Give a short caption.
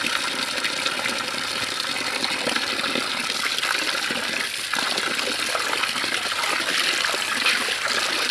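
Water from a hose gushing steadily into a metal basin full of small fish while a hand swishes them to wash them.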